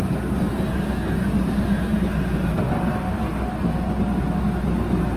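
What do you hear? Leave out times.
JCB 3DX backhoe loader's diesel engine running steadily under load while the backhoe digs a trench and dumps soil into a trailer.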